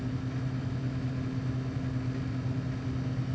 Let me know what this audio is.
Sound effects > Other mechanisms, engines, machines
This was a machine hum from my school's cafeteria
Machine, Quiet